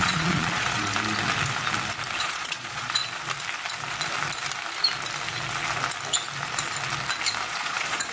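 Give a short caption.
Pasta with vegetables and scrambled egg sizzling in a nonstick frying pan as it is stirred and tossed with a spatula, with frequent small scrapes and clicks of the spatula against the pan.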